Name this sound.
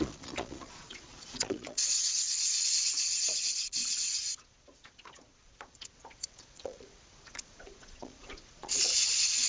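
fishing reel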